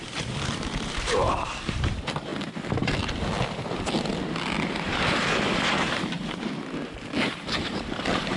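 Skis sliding and turning through deep powder snow, a continuous scraping hiss of snow with irregular knocks and thumps from the skis and poles, heard close up on a body-mounted action camera.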